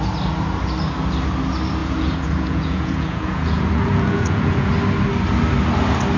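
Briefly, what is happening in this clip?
A siren wailing, its pitch sliding slowly down and back up in long sweeps, over a steady low rumble of traffic.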